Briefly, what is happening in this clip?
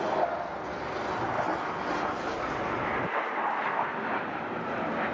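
Loud, steady jet engine noise from military fighter jets climbing out after takeoff.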